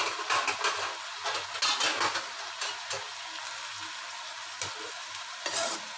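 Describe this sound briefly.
Eggplant, tempeh and melinjo leaves sizzling in oil in a wok.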